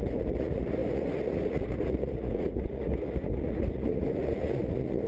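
Strong wind rushing over the microphone: a loud, steady low rumble.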